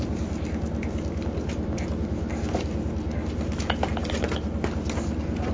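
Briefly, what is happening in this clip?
Five-week-old puggle puppies scuffling and pawing on a shaggy rug: soft irregular rustles and small scratchy clicks, over a steady low hum.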